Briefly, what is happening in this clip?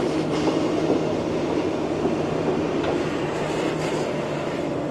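Komatsu PC360LC hydraulic excavator's diesel engine running steadily while it demolishes a brick shop front.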